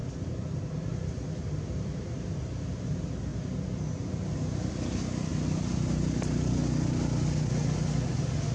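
Low, steady rumble of road traffic, growing louder from about five and a half seconds in as a vehicle draws near.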